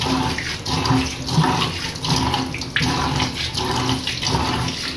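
Kitchen tap running in a thin stream into a stainless steel sink while hands scrub the soapy basin, a soft rubbing that repeats a few times a second under the splashing water.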